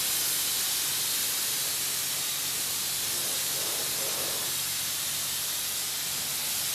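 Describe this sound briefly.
Self-serve car wash high-pressure spray wand hissing steadily as its water jet strikes a car's body and windows, with a steady low hum underneath.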